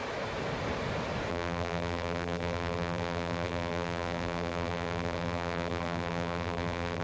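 Small creek waterfall, water cascading over a rock ledge into a shallow pool with a steady rushing sound.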